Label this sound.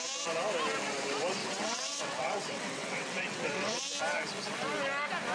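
snowmobile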